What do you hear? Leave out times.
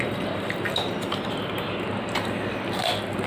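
Eating sounds from a person eating rice and curry by hand: chewing and mouth smacks, with scattered short clicks over a steady low background hum.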